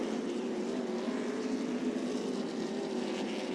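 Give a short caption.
A field of stock car V8 engines running at racing speed, the engine pitch wavering up and down as the cars go through the corners.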